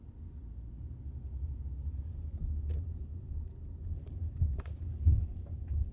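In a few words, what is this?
vehicle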